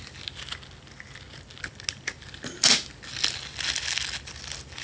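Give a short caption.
Rubber balloon crackling and tearing as hands squeeze it and peel it open over a glass bowl.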